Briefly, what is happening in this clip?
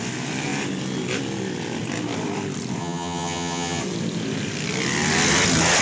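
Several small underbone racing motorcycles run hard through a tight circuit, their engines rising and falling in pitch as the riders rev and ease off.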